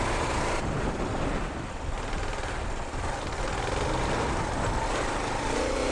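Kawasaki KLR650 dual-sport motorcycle's single-cylinder engine running under way, with its note rising near the end. Heavy wind rumbles on the microphone throughout.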